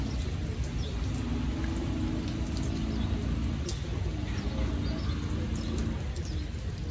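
Rain falling onto standing water and the surroundings, a steady patter with scattered drip ticks and one sharper drip near the end. A low droning tone sits underneath and stops about five and a half seconds in.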